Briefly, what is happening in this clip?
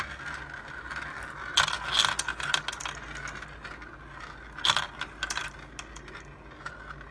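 Glass marbles rolling round the plastic funnel bowls of a toy marble run, a steady rolling whir broken by many irregular sharp clicks as marbles knock together and drop through the holes onto the pile of marbles below.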